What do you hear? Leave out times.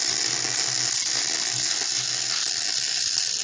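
MIG welding arc from a Miller Auto Set 180 laying a bead on steel pipe.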